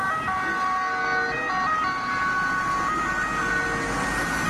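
Italian ambulance's two-tone siren, switching back and forth between two pitches as the ambulance drives past and away, with road traffic noise underneath.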